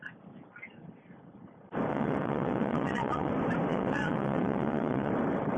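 Wind buffeting a helmet-mounted action camera's microphone on a motorcycle at highway speed. It jumps suddenly about one and a half seconds in to a very loud, steady rush that swamps everything, with a voice only faintly heard under it.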